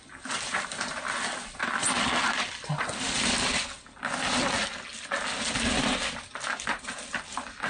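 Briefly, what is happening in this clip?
Shredded cabbage and carrot being squeezed and tossed by hand in a plastic bucket.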